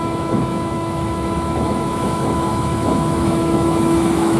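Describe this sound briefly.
LMS Stanier 8F 2-8-0 steam locomotive 48305 moving slowly along the platform, with steam hissing, a steady tone and occasional metallic clanks from its running gear.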